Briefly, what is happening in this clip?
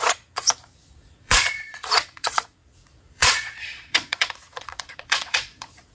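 Hard plastic toy guns clicking and clacking as they are handled.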